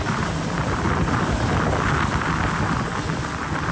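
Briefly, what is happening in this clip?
Motorboat under way at speed on its outboard motor: a steady, loud rush of wind over the microphone and water against the hull, with the engine's drone faintly beneath.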